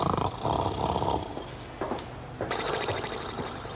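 Elderly woman snoring in a heavy sleep after drinking alcohol-laced cough mixture, with three rough snores in the first second and a half. A higher, rattling sound follows from about two and a half seconds in.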